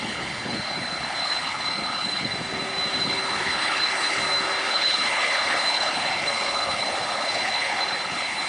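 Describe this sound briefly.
Boeing 767-300ER's twin turbofan engines running at low taxi power as the airliner taxis and turns: a steady high whine over a broad jet rush, with low rumbling swells now and then.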